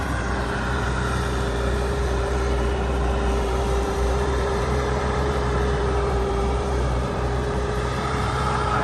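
Caterpillar hydraulic excavator's diesel engine running steadily under working load, with a steady whining tone over the low drone, as the machine swings a bucket of dirt to a dump truck and back.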